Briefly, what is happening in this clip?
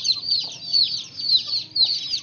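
Aseel chicks peeping steadily, many rapid high peeps overlapping, with a hen clucking now and then beneath them.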